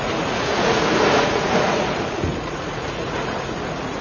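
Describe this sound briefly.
Sea waves about a metre high breaking and washing onto the beach.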